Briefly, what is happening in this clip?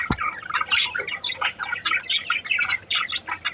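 Budgerigars (budgies) warbling and chattering faintly: a continuous quick run of short chirps, clicks and squeaks, the courtship chatter of a pair.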